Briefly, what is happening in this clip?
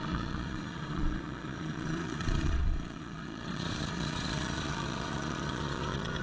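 Racing lawn mower's twin-cylinder engine running hard through open upright exhaust stacks, its speed rising and falling as it is throttled. Sharp clunks from the chassis hitting bumps come several times.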